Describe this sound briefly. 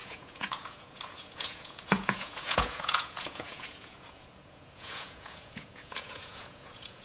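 A Bengal cat pawing and scrambling about a cardboard box and batting a plastic ball: irregular scrapes, scuffs and light knocks on the cardboard.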